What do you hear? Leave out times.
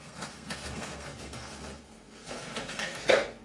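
Bread knife sawing through the crisp, crusty shell of a baked sourdough loaf: a run of scratchy crackling strokes.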